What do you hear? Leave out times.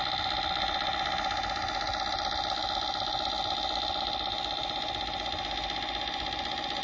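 Tamiya Knight Hauler RC truck, rebuilt as a Mack Titan, driving while hauling a heavy wheel loader on its lowboy trailer.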